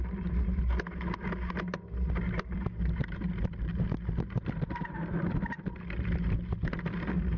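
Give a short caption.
Riding noise from a mountain bike on a rough gravel and rock trail: a steady rumble of wind on the camera microphone and tyres on the ground, with frequent small knocks and rattles from the bike.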